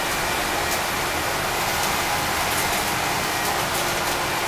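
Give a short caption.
Steady cabin noise on the upper deck of an Alexander Dennis Enviro 500 double-decker bus cruising at highway speed: an even road and wind rush with a faint steady hum and occasional light clicks.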